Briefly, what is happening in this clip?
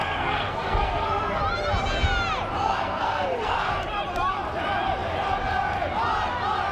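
Boxing crowd shouting and cheering, many voices overlapping.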